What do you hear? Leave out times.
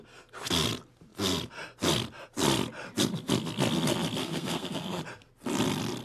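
A man imitating a "coochie fart noise" with his mouth.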